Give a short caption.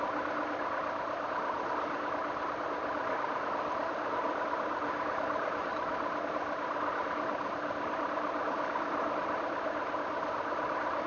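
Jura Railways metre-gauge passenger train running along the line, heard from the driver's cab: a steady running rumble with a constant whine.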